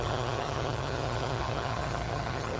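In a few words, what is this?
car engine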